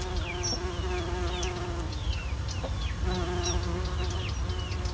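Bumblebee buzzing in flight close by, a faint hum that breaks off about two seconds in and comes back briefly a second later. Faint short high chirps repeat behind it.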